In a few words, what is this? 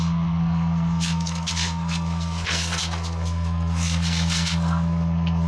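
hammer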